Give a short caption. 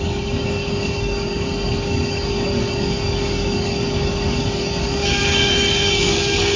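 Automatic glass milling and notching machine's spindle running with a steady whine as its water-cooled cutter mills into a glass sheet.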